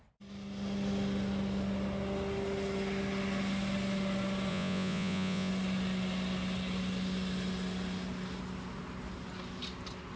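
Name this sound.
hovercraft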